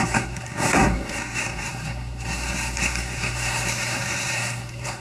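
White plastic packaging sleeve being pulled off a mechanical keyboard, crinkling and rustling in ragged bursts, with one sharp, loud crackle about half a second in, then a quieter rustle.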